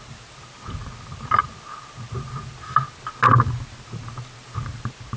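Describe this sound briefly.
Spinning rod and reel being worked against a hooked fish from a kayak: a faint thin whine from the reel comes and goes over irregular low water noise against the hull, with a few sharp knocks of the tackle.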